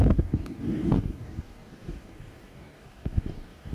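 Microphone handling noise: a few loud knocks and a low rumble at the start that die away, then some quieter rustling and a couple more knocks near the end.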